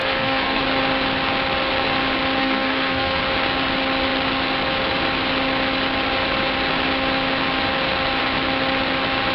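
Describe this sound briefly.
Steady hiss with a constant hum from the audio track of an analog FPV video recording.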